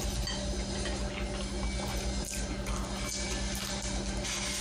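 Close-miked eating of Chick-fil-A waffle fries: small mouth clicks and wet smacks of biting and chewing, scattered through and busiest near the end, over a low steady hum.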